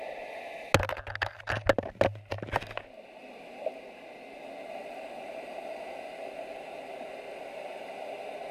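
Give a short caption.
Muffled underwater noise picked up by a GoPro Hero 4 in its waterproof housing while submerged in lake water: a steady wash and hum.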